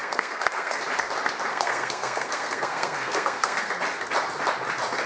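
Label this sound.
applause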